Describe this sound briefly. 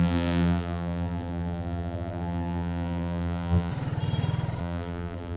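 Yamaha R15's single-cylinder engine running at low speed while the bike is ridden slowly.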